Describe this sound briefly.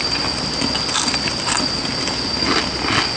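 Steady high-pitched trill of night insects, with scattered light clicks and taps over it.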